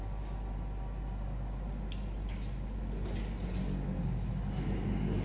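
Steady low hum and room noise of a restaurant dining room, with a few faint clicks and taps a little after the middle, as food is handled on the plates.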